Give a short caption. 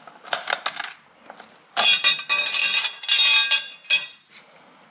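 Small metal fittings and a plastic air-filter frame clicking and clinking as they are handled and undone by hand.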